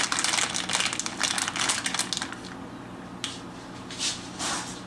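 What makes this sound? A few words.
rustling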